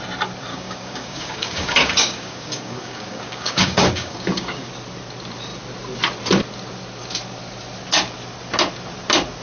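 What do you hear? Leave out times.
Plastic case fan and PC case parts clicking and tapping as a case fan is handled and fitted into a PC case: about a dozen sharp separate clicks.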